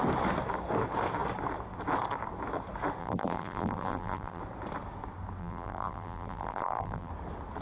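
Footsteps crunching and scuffing over rubble and debris on the floor, in irregular steps with scattered knocks; the sharpest knock comes about three seconds in.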